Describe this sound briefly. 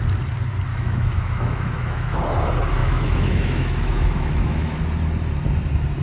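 A steady low engine hum.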